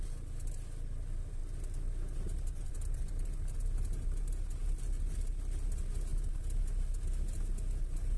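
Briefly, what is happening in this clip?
Car engine and running gear heard from inside the cabin while driving slowly over rough ground: a steady low rumble.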